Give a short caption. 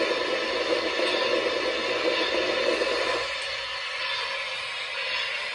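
MTH Premier Empire State Express model steam locomotive's Proto-Sound 3 boiler blowdown effect.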